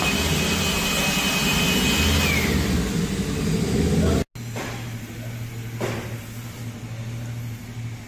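A motor vehicle running, engine and road noise growing slightly louder, that cuts off abruptly about halfway through. It is followed by a steadier, quieter low hum with a couple of faint clicks.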